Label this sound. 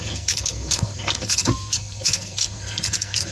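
ratchet wrench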